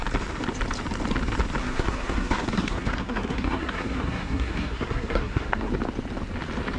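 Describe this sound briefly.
Kona Process X mountain bike descending rough singletrack at speed: wind buffeting the action camera's microphone over the hiss of tyres on dirt and rock, with the bike knocking and rattling over bumps.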